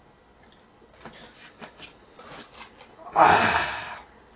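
Light clicks and taps of chopsticks working a piece of fried chicken. About three and a half seconds in, a loud noisy rush lasts under a second and fades.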